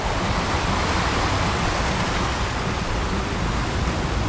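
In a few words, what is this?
sea waves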